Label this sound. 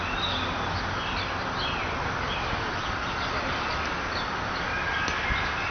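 bird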